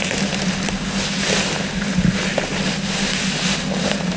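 Wind buffeting the microphone over a steady low hum, with scattered rustling and crunching of dry prairie grass as hunters shift and step through it.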